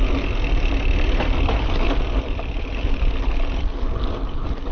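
Wind rumbling over a camera microphone while riding a mountain bike along a trail, with a few sharp clicks and rattles from the bike about one and a half to two seconds in.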